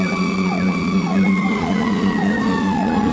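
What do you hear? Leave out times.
Fire engine's sirens sounding during an emergency response, heard from the engine itself.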